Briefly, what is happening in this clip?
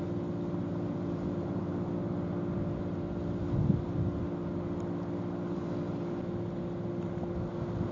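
Steady droning hum of a vessel's engine carried across open water.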